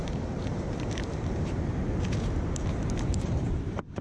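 Wind buffeting the microphone in a steady low rumble, with light crinkling and clicking as a small plastic zip bag of fishing beads is handled and opened. The rumble drops out briefly near the end.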